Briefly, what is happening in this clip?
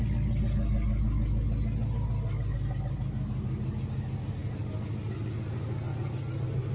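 International Harvester 345 V8 idling steadily and smoothly, warmed to near operating temperature.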